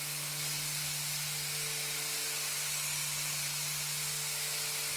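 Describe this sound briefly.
SurfPrep 3x4 electric sander with a half-inch foam pad running on a primed door, the central vacuum drawing off the dust through the pad: a steady motor hum over a broad hiss.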